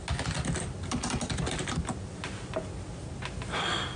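Typing on a computer keyboard: a quick run of keystrokes, then a few scattered ones, while a password is entered to sign in. A short breathy hiss about three and a half seconds in.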